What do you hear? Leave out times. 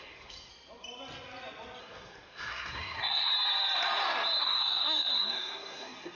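Handball game in a large, echoing sports hall: a ball bouncing on the court and players' voices calling.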